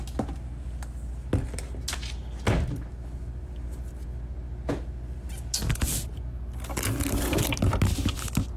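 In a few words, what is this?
kitchen clatter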